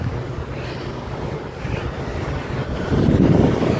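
Low wind rumble on a handheld phone's microphone, getting louder about three seconds in.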